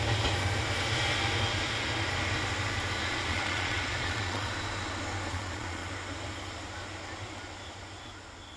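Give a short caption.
Chizu Express HOT3500 single-car diesel railcar pulling away, its low engine drone and running noise fading steadily as it recedes.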